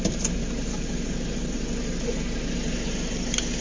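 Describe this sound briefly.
Car engine running steadily at low speed, heard from inside the cabin as a low hum.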